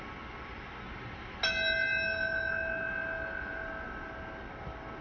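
A ceremonial brass bell struck once, about one and a half seconds in, ringing and fading away over about three seconds. It is tolled to mark the start of the moment of silence. It is heard through a television's speaker.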